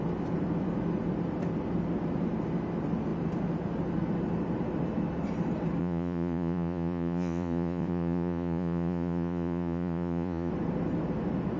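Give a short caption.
Steady cabin noise of a Boeing 737 airliner in cruise: an even rush of engine and airflow noise with a constant low hum.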